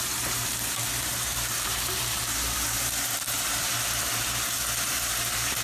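Steady sizzle of food frying in oil in skillets on an electric stove, with a couple of faint clicks and a low hum underneath.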